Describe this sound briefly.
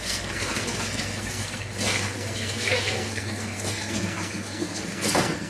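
Gas hob burner hissing steadily over a low hum, with scattered knocks and clinks of dishes and utensils.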